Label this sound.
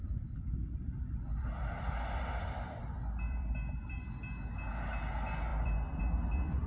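crossing bell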